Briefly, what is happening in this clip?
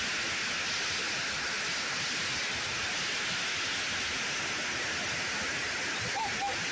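Nile river rapids and waterfall: loud, steady rushing of white water.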